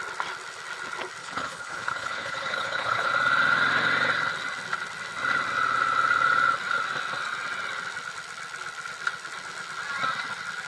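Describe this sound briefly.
Yamaha V Star 650's V-twin engine on the move, rising in pitch as the bike accelerates, with several brief dips as it shifts gear, over a steady high whine and hiss.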